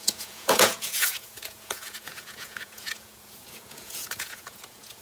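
Plastic case of an ink pad snapping shut: one sharp click about half a second in, followed by soft handling noises of card on a craft mat over a faint steady hum.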